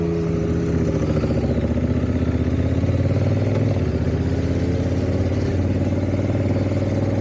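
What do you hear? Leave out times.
Honda Africa Twin motorcycle's parallel-twin engine heard while riding.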